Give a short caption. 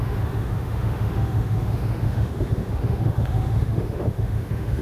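Wind buffeting the microphone on the open deck of a moving ferry, over the ship's steady low engine rumble.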